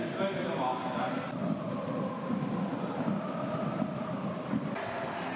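Football stadium crowd: a steady din of many voices from the home fans celebrating a goal.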